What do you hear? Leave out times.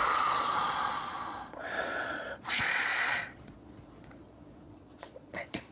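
Hard breaths blown through a metal straw into a mound of slime, heard as rushing hisses in three puffs.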